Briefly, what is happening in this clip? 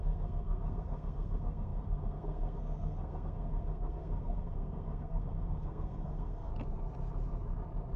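Bass boat's outboard motor running under way, a steady low drone with wind and water noise over the hull.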